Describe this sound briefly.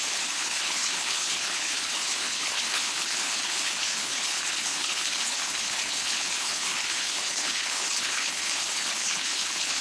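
Pork belly slices in marinade sizzling steadily in a skillet on a portable gas stove.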